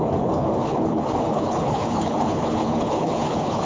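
Thunderstorm noise: a loud, steady, low rumbling wash of sound that does not rise or fall.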